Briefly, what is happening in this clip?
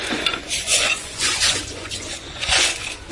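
Pigs grunting in short, irregular bursts close by.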